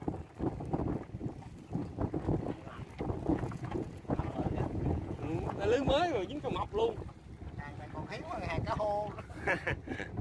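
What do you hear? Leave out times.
Wind buffeting the microphone.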